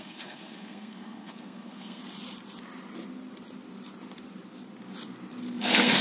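Small metal clicks and scrapes of an open-end wrench turning an eye bolt to tension a steel guide wire, over a steady low hum. A brief, loud rustle comes about six seconds in.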